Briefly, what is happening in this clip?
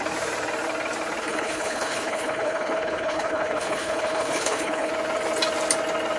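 Tractor engine running steadily under load with a rear-mounted mower working, heard from inside the cab.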